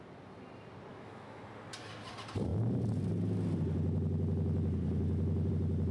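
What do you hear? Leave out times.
2009 Dodge Charger SRT8's 6.1-litre Hemi V8 through a newly fitted ZOOMERS aftermarket muffler.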